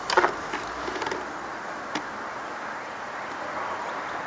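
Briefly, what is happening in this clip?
Steady outdoor background hiss.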